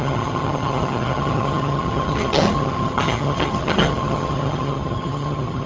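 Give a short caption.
Sharp bangs from elsewhere in a house over a steady background hum.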